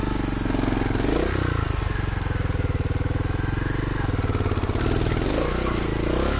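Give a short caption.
Trials motorcycle engine running at low revs with repeated short throttle blips, each a quick rise and fall in pitch, as it is ridden slowly down a steep, rocky slope.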